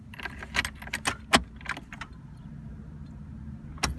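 Car keys jangling and clicking in the ignition of a 1984 Dodge Daytona Turbo Z as the key is turned to the on position: a quick run of clicks and rattles in the first two seconds, then quiet.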